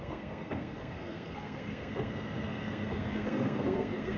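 Zillertal, an Austrian U class narrow-gauge steam tank locomotive, moving slowly past at close range while running round its train, getting louder as it draws alongside. A steady low hum joins in about two seconds in.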